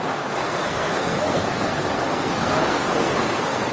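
Surf washing onto a sandy beach, a steady rush of waves with faint voices of a crowd of beachgoers.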